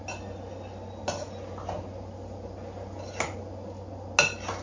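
Metal spoon clinking against a glass mixing bowl while stirring sliced peaches, with about six irregular clinks, the loudest a little over four seconds in.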